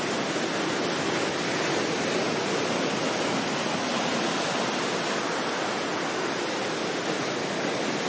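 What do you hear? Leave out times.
Ocean surf washing onto a sandy beach: a steady, even rush of water noise with no distinct wave crashes.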